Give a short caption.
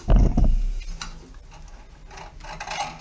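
Wire-harness connectors being pushed into the plasma TV's power board: small plastic clicks and cable rustling.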